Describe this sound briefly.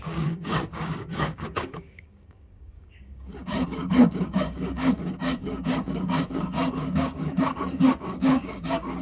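A handsaw cutting a hard ebony handle blank in quick back-and-forth strokes, in four runs with short pauses.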